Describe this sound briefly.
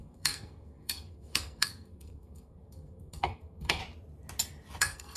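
A metal spoon clinking and scraping against a small ceramic bowl while mashing pumpkin flesh, in about a dozen irregular sharp clinks.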